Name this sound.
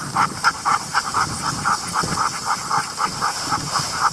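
dog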